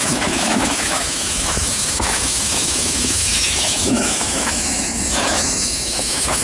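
Water spraying from a black garden hose onto soil and plants, a steady hiss with a few faint ticks. The hose is being run to flush out water heated in the sun until cold water comes through.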